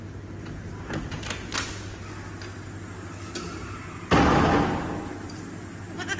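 Door banged once: a single loud bang about four seconds in that rings out for about a second, with a few light knocks and taps before it.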